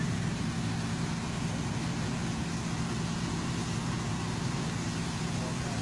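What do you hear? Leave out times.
A fire hose nozzle sprays a steady, hissing fog of water out of a smoke-filled doorway, working as hydraulic ventilation to pull the fire gases out.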